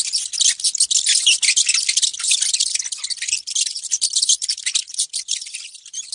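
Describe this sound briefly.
Dense scratchy brushing and crackling, made of many tiny clicks.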